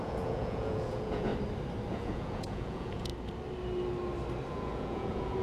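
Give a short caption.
Keikyu New 1000 series electric train with Toshiba IGBT-VVVF traction equipment, heard from inside the passenger car. Steady running noise with a motor whine of several tones that slowly falls in pitch as the train slows, and a few faint clicks.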